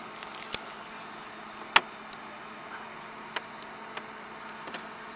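Scattered small clicks and taps as a hooked smallmouth bass is handled and unhooked, the loudest about two seconds in, over a faint steady hiss.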